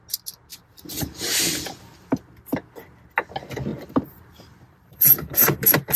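Small metal clicks and taps as a bolt is handled and fitted into the dash's stereo mounting bracket with a hand driver, with a short plastic-bag crinkle about half a second in. Near the end comes a quick run of four sharp clicks as the bolt is turned in.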